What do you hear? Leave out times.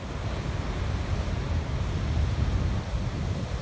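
High surf breaking on rocky ledges, a steady rush and low rumble of the sea with wind buffeting the microphone.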